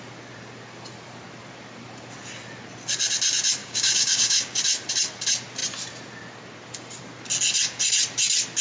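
A sanding stick rubbed quickly back and forth against a small photo-etched metal part, in short scratchy strokes about four a second. There are two runs of strokes, one starting about two and a half seconds in and another near the end.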